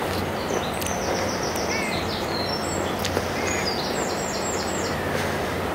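A small songbird singing: two quick runs of high repeated notes, one about half a second in and another about three and a half seconds in, over a steady outdoor background hiss.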